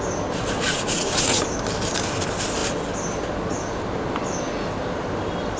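Plastic set squares and ruler sliding and knocking on a drawing sheet in a short run of scratchy rustles from about half a second to two seconds in. Behind them is a steady background hiss, with short high chirps recurring every second or so.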